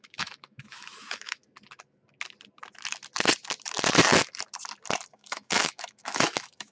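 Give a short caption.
Foil-wrapped trading card packs rustling and clicking as they are handled out of a cardboard box and stacked.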